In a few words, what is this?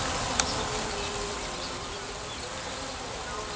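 buzzing hum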